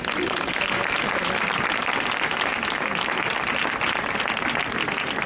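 A crowd applauding, many hands clapping together in a dense patter that swells at the start and thins out near the end.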